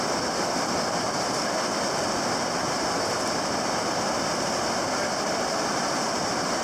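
Steady, unbroken rushing of surf and open sea along a shallow tidal beach.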